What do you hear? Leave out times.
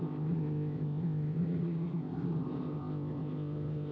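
1999 Polaris trail snowmobile's two-stroke engine running steadily under way.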